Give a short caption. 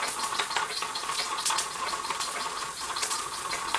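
Castle Products Model B toy steam engine running slowly, its flywheel turning with continuous ticking over a steady hiss. The owner puts the slow running down to lack of steam pressure, with the loose safety valve venting steam.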